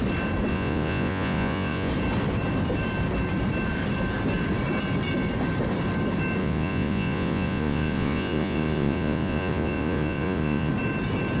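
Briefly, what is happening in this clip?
Freight train cars rolling past close by: a steady, loud rumble of steel wheels on the rails with clickety-clack over the rail joints, and a few faint steady high tones over it.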